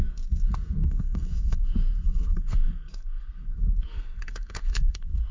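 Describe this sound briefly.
Airsoft gun shots: sharp snapping pops scattered through.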